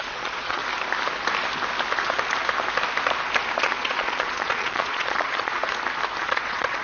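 Audience applauding, starting abruptly and easing off near the end.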